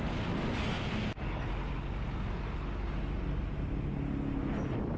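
Road noise from riding a motorbike in busy traffic: a steady rush of wind and engines from the bike and the surrounding vehicles. The sound drops out sharply for an instant about a second in.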